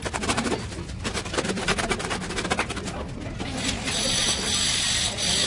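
Mason's trowel scraping and smoothing wet sand-cement mortar on a wall: a quick run of rough scrapes at first, settling into a steadier, hissing scrape about three and a half seconds in.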